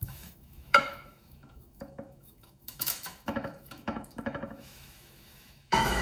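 A knife clinks, taps and scrapes against a glass Pyrex baking dish as cooked sweet potato rounds are pushed and cut into place. There is a sharp clink about half a second in and a run of small clinks and knocks in the middle. A louder scraping clatter comes near the end.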